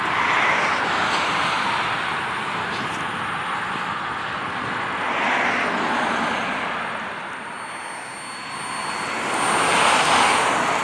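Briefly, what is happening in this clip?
Double-stack intermodal freight train's well cars rolling past.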